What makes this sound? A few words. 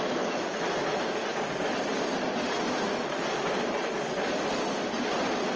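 subway train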